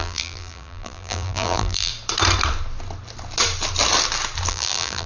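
Trading-card packaging being torn open and handled: a run of sharp tearing and crinkling of wrapper and cardboard, busiest in the middle of the stretch.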